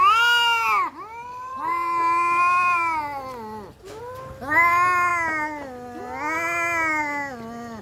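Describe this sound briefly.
Two orange tabby cats yowling at each other in a standoff.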